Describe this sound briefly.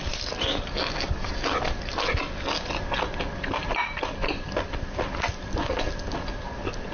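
Close-miked eating sounds: biting and chewing spiced beef ribs, a dense run of wet clicks, smacks and crunches.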